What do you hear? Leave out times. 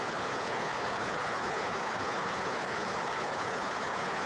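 Ocean surf heard as a steady, even hiss, with no single wave crash standing out.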